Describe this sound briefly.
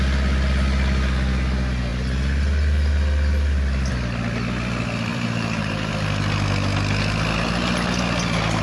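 Heavy diesel engine of an earthmoving machine running steadily.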